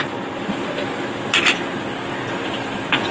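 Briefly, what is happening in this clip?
Dishware clinking and tapping as a small glass bowl of sauce is set on a serving plate: several short sharp clinks.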